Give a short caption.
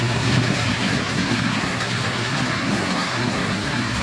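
HO-scale model trains running on the layout's track: a steady whir of wheels on rail with a low motor hum and fine, rain-like clicking.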